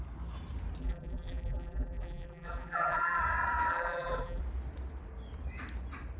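A rooster crows once, a single call of about a second and a half near the middle, ending on a falling note. There are faint scattered ticks and low background noise beneath it.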